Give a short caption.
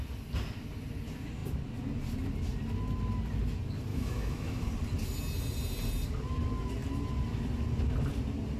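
Bus interior while driving: a steady low engine and road rumble.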